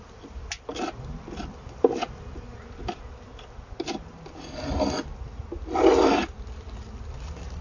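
Crinkling and rubbing of a woven plastic sack being handled over an open beehive, in a string of short rustles, with a longer, louder one about five and a half seconds in. A faint hum of bees runs underneath.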